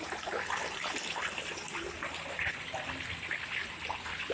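A crowd of carp feeding at the pond surface: many small, irregular splashes and slurps as the fish jostle for pellets.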